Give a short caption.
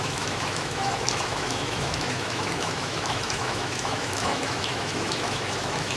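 Heavy rain falling steadily on leafy trees: an even hiss with many separate drop hits scattered through it.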